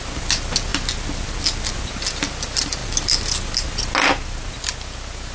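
Small precision screwdriver unscrewing the tiny screws from the front of a GU10 LED lamp's metal housing: faint scattered ticks and scrapes, with one sharper knock about three and a half seconds in.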